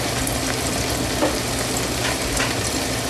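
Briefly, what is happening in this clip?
Egg pancake with onion and bell pepper frying in a nonstick pan: a faint, steady sizzle with fine crackles.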